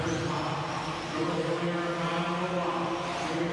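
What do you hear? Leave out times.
Race announcer talking over an arena PA system, his words blurred by the hall's echo, with a steady wash of background noise underneath.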